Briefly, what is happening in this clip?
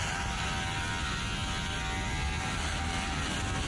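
A steady hum.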